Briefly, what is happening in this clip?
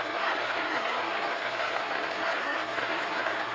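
Large dyno cooling fan blowing a steady, loud rush of air.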